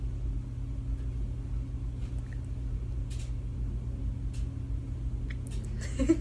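Steady low hum with a rumble beneath it, with a few faint clicks scattered through. A brief soft vocal sound comes near the end.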